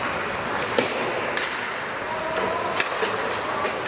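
Ice hockey play: a handful of sharp clacks of sticks and puck, the loudest about a second in and another about three seconds in, over steady background noise.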